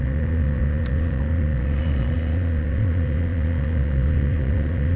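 A steady hum made of several steady tones, low to mid pitched, with nothing else over it.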